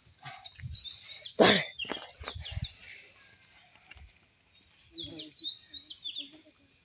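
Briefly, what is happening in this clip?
Small birds chirping in short, quick rising and falling notes, in several runs.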